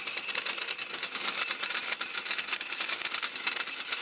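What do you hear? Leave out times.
Vertical bandsaw cutting through a bar of aluminum round stock: a steady, dense cutting noise with a fine rapid ticking texture.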